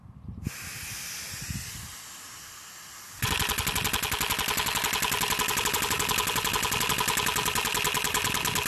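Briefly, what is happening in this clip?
Homemade single-cylinder compressed air engine with a solenoid inlet valve.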